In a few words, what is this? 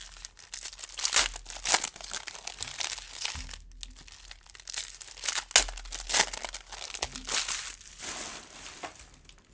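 foil wrapper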